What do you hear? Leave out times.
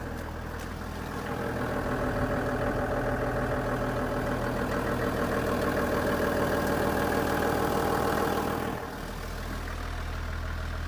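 Toyota Coaster's 1HD 4.2-litre straight-six diesel idling steadily.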